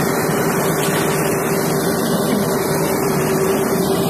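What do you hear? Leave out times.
Komatsu hydraulic excavator's diesel engine running steadily while it digs: a constant drone with a lot of hiss and a steady hum.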